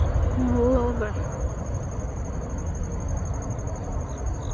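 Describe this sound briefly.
Crickets singing: a steady high trill.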